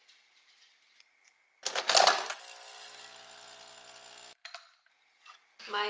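Nespresso capsule coffee machine brewing: a loud clunk about one and a half seconds in, then the pump hums steadily for about two seconds and cuts off suddenly, followed by a short click.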